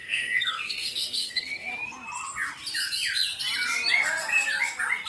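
White-rumped shama singing loudly in a fast, unbroken run of varied whistled notes and quick up-and-down glides, with a few lower, fuller notes about four seconds in.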